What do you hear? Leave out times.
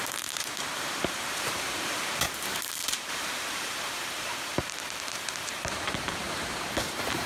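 Handheld Roman candle firing: a string of sharp pops.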